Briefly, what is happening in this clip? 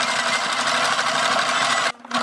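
Kenmore 12 Stitch sewing machine running and stitching through fabric.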